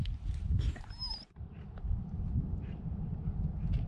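Shar-pei dog giving a short high whine about a second in, among a few light clicks. Then a sudden break, followed by a steady low rumble.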